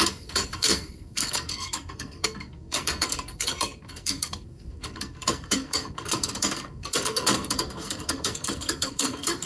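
Screwdriver turning a mounting screw down through the fins of a Scythe Mugen 5 Rev.B tower CPU heatsink: a run of small, irregular metal clicks and ticks.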